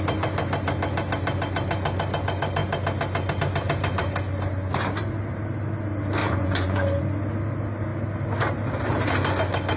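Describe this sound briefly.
Hydraulic breaker on a Komatsu PC200 excavator hammering into an earth-and-rock bank in rapid, even blows, over the steady drone of the excavator's diesel engine.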